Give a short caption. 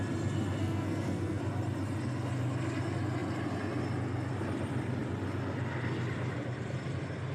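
Jaffar Express passenger train running past on a hillside track: a steady drone from its diesel locomotive with the rumble of the coaches on the rails.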